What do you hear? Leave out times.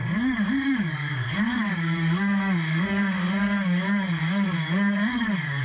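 FPV racing quad's four brushless motors (Emax 2300KV on 4S) spinning 5-inch three-blade props, heard from the GoPro mounted on the quad: a buzzing whine that rises and falls continually with the throttle.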